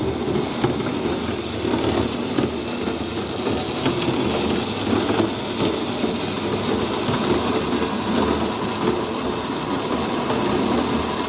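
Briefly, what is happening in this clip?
Homemade chain-driven 55-gallon-drum cement mixer, powered by a treadmill motor, running with a steady, rough mechanical rattle and whir as the drum turns.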